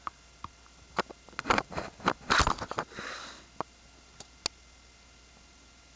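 A small shaggy dog sniffing close to the microphone. A few short snuffles come in the first half, with scattered sharp clicks between them, then it goes mostly quiet.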